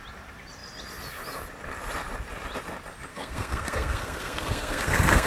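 Traxxas Stampede RC monster truck driving over loose gravel toward the listener, its tyres and motor getting steadily louder and loudest about four and a half seconds in as it passes close.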